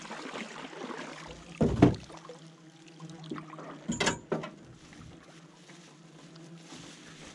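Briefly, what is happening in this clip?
Boat motor running with a steady low hum.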